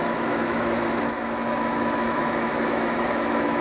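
A steady machine hum made of several held tones, one low and one higher and whining, that does not change.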